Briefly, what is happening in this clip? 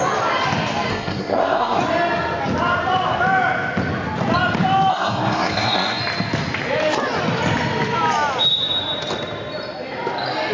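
A basketball bouncing on a hardwood gym floor, with many voices of players and spectators talking and calling out over each other in a large echoing gym.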